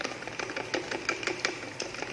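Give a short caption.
Plastic spray bottle with a trigger sprayer being shaken to mix the liquid inside: a faint, quick run of small clicks and rattles.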